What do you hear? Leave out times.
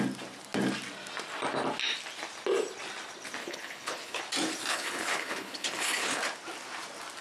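A hammer and an iron rod knock and clink against a hot iron bloom in a charcoal bed, several sharp separate strikes.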